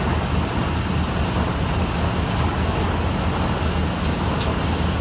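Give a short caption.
Harvested olives pouring steadily into a steel reception hopper, a continuous rain-like rush, over the low, steady hum of olive-mill machinery.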